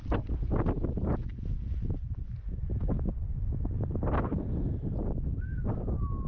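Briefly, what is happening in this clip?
Strong wind buffeting the camera microphone: a loud, steady low rumble with gusty crackling throughout.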